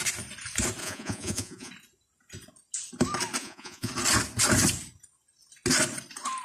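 Irregular bursts of rustling and clattering noise, with a brief high kitten mew near the end.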